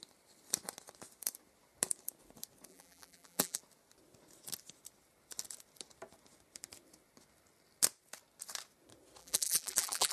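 A printed wrapper being peeled and torn off a plastic surprise-egg capsule: scattered crinkles and crackles, thickening into a dense run of crinkling near the end.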